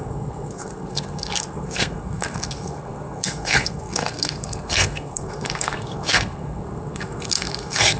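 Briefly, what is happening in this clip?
Clear glitter slime pressed and stretched by hand, making irregular sticky clicks and pops, some in quick clusters and some single, with short pauses between.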